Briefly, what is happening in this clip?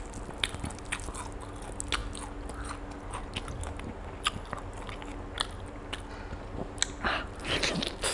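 Close-up chewing and biting into spiced roast chicken.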